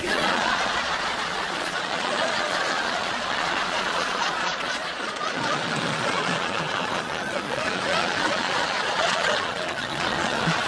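A crowd laughing, a dense din of many voices that cuts in suddenly.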